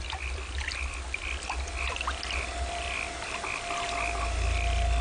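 Stone frogs (giant spiny frogs) croaking in a rapid repeated series, about four calls a second, a call the narration takes for a signal that danger is coming. A low rumble swells in about four seconds in.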